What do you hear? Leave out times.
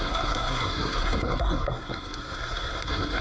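Underwater ambience picked up by a submerged camera: scattered clicks and crackles over a low rumble and a faint steady hum.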